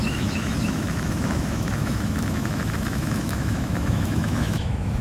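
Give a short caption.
Canister gas camp stove hissing under a small stovetop coffee maker as it brews into a mug.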